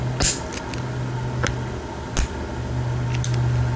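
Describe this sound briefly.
Steel lock pick clicking and scraping inside the keyway of an American Lock 1100 padlock held under tension in a false set: irregular sharp ticks, some in quick clusters of two or three. Many of them come from the pick catching the warding rather than the pins.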